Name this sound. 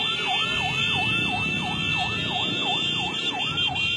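siren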